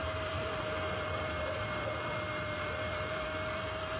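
Television football commentator's long, held goal shout ("goooool") at one steady high pitch over crowd noise; it drops in pitch at the very end.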